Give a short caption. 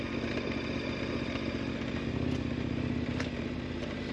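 2018 KTM 1090 Adventure R's LC8 V-twin engine under way on the road.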